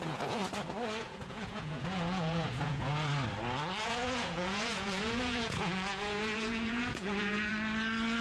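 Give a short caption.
Citroën DS3 rally car's engine at full effort on a special stage. Its pitch rises.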